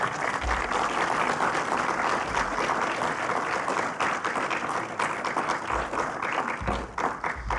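Audience applauding: dense clapping that thins to a few scattered claps near the end.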